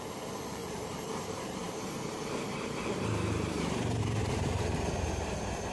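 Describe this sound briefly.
Handheld gas torch on a gas canister burning with a steady hissing roar, heating a motorcycle exhaust header to turn the metal blue.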